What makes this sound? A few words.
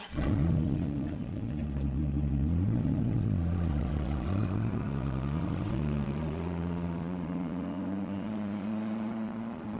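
car engine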